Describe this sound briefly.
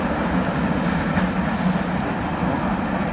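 Steam-hauled passenger train running away along the track, a steady rumble of wheels and the working locomotive that fades slowly as it moves off.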